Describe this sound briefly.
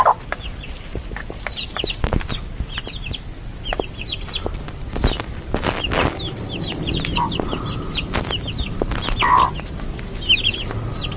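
A flock of Amrock chicks peeping continually in short, high calls while feeding, with Isa Brown hens clucking now and then.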